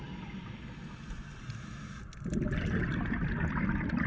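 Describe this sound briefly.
Scuba regulator breathing underwater.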